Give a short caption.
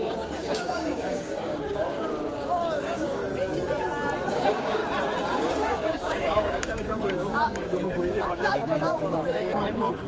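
Crowd chatter: many people talking at once in small groups, voices overlapping into a steady babble with no single speaker standing out.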